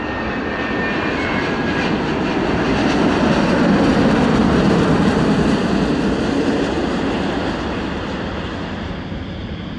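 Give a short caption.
Airbus A330-900neo airliner on final approach with its Rolls-Royce Trent 7000 turbofans at landing power.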